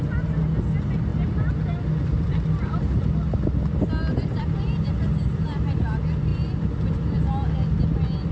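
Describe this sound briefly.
Steady low drone of a vessel's engine, with wind buffeting the microphone on the open deck.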